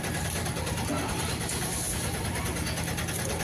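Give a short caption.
Indistinct background chatter of voices over a steady low rumble, with a few brief knocks.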